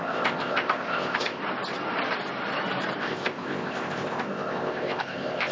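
Small underground mine train rattling along its rails through a tunnel: a steady rumble with frequent clicks and clatter from the wheels and wagons.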